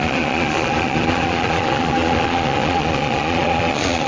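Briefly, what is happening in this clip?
Seoul Subway Line 6 train at a station.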